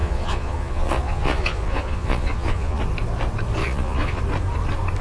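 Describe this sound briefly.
Close-miked chewing and biting by a man eating rice and soy-sauce tuna with his hands, with many short wet mouth clicks and occasional crunchy bites of raw vegetables.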